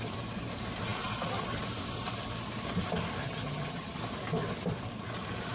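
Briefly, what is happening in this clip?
A spatula stirring a thick tomato and pepper stew of cow skin in a frying pan, with irregular knocks and scrapes against the pan over a steady sizzle from the cooking sauce.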